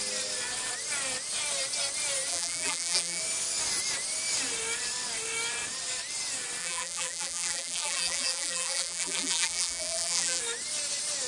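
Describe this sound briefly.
Handheld electric angle grinder running with a carving and sanding attachment pressed into hardwood, its high whine wavering up and down as the disc bites and eases off, over a rasping grinding hiss.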